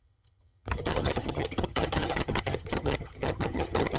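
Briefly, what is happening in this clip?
Electric countertop blender running.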